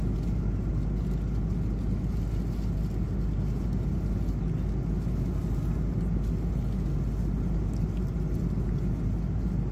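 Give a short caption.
Airbus A330-200 cabin noise: the steady, loud, low rumble of the engines and airflow heard from a passenger seat, with a couple of faint clicks.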